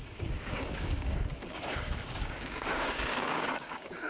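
Mountain bike riding down a dirt trail: wind buffets the onboard microphone and the tyres rumble over the ground, with a rougher hiss of tyres on loose dirt about three seconds in. The noise eases off near the end.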